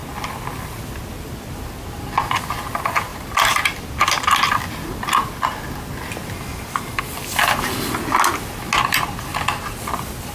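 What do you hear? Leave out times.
Hands handling small hard parts of a model train set.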